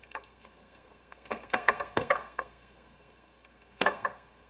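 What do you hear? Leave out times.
Handling noise from electrical wires being joined by hand, with a plastic wire nut twisted onto the stripped ends.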